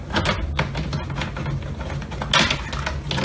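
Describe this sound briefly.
Plastic clips of a Lenovo ThinkPad W530's screen bezel snapping loose as a plastic pry tool works along the bottom edge: a scatter of small clicks.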